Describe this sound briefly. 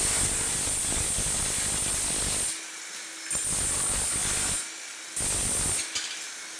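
Electric chipping hammer with a dust-shrouded chisel breaking up ceramic floor tile and thinset.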